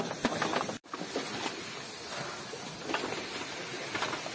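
Fire hose nozzle spraying a steady jet of water into a smouldering house fire, a continuous hiss; the sound drops out for a moment about a second in.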